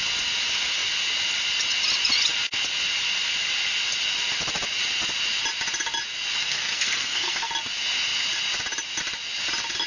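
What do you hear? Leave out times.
Hand hammer striking a hot 5160 steel bowie knife blade on an anvil.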